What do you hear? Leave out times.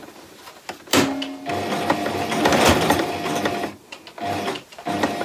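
Toyota domestic sewing machine stitching in short stop-start runs, sewing a box and a cross over the overlapped ends of the leg elastic, with small ticks in the pauses.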